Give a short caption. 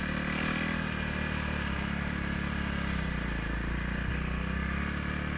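Trail bike engine running while riding.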